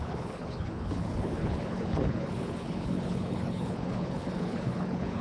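Steady low hum of an idling engine over a noisy outdoor background, with one sharp click about two seconds in.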